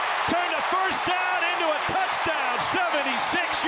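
A stadium crowd cheering loudly and steadily during a long touchdown run, with an excited man's voice calling out over the roar.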